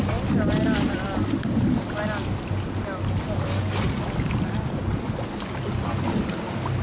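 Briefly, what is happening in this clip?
Wind buffeting the microphone on a boat under way, over a steady low hum and water noise.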